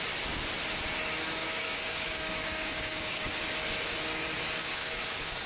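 Electric angle grinder fitted with a sanding head, running steadily at full speed with a high whine as it sands carved teak wood, abrasive rubbing against the wood.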